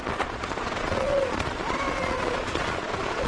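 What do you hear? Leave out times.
Steady rain hissing on surfaces.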